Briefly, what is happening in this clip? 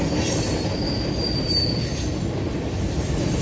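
Freight cars of a Norfolk Southern train rolling past: a steady rumble and clatter of steel wheels on the rails, with a few brief high wheel squeals.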